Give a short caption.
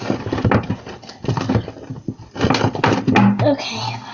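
A clear plastic storage tub being handled, giving several sharp plastic knocks and thunks with scraping and rustling in between.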